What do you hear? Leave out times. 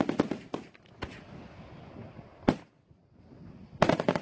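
Daytime aerial fireworks.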